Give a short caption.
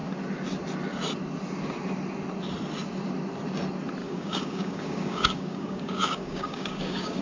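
Carving knife shaving a very hard piece of wood in light cuts.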